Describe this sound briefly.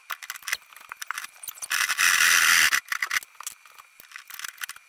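Scraping and clicking as a plastic bath exhaust fan housing is worked into a drywall ceiling opening that is too small for it. The sound is thin and high.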